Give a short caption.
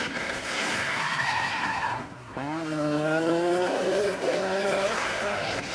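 Nissan S13 hatchback drift cars sliding through corners: the engines rev up and down hard under steady tyre squeal. The sound breaks off and changes abruptly a few times as different passes are cut together.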